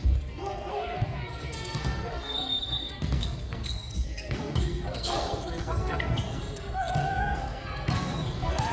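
Volleyball rally on an indoor court: a string of sharp smacks as the ball is struck by hand in the serve, passes and sets, the loudest about half a second in, with a spike near the end, under players' shouts and calls.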